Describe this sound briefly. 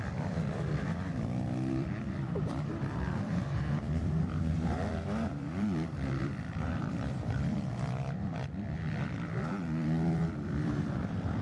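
Motocross bikes racing past on a dirt track, several engines at once revving up and down as the riders shift and open the throttle, one overlapping another.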